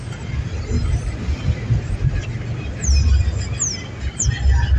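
Outdoor ambience: a bird gives a few short, high, falling chirps over a low, uneven background rumble.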